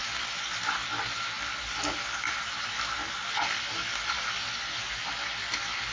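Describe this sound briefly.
Marinated chicken strips sizzling steadily in hot oil and butter in a frying pan.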